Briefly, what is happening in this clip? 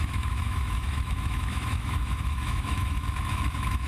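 Motorcycle riding steadily at road speed, heard from the bike itself: a continuous engine drone buried in heavy wind rumble on the microphone, with a thin steady whine running through it.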